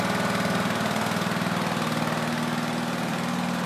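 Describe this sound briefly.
Westwood garden tractor's engine idling steadily.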